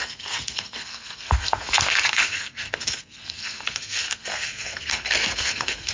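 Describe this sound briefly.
Paper and card rustling and scraping as hands handle a handmade junk journal's pages and the string tie of an envelope closure, with scattered light clicks.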